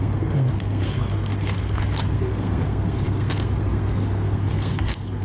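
Steady low hum and rumble of background noise, with a few light clicks scattered through it, typical of trading cards being handled.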